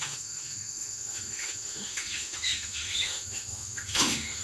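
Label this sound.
insects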